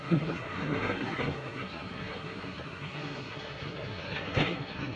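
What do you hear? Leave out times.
Heavy dump truck's diesel engine running steadily as it drives over a rough dirt haul road, heard from inside the cab, with the body and cab rattling.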